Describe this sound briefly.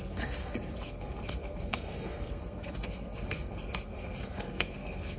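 Basset hound licking the whipped cream out of a paper puppuccino cup: wet tongue laps with irregular sharp clicks and smacks against the paper, over a steady low hum.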